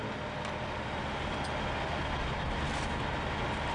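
Fire rescue truck's diesel engine idling steadily, with a few light clicks and knocks from tools being handled in an open equipment compartment.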